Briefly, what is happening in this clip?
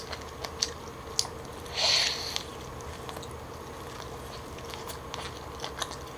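Close-up mouth sounds of eating a smoked turkey drumstick.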